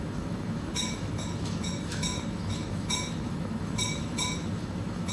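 Light ringing clinks, like small bits of metal tapping, in quick runs of two to four about a fifth of a second apart, over a low steady hum.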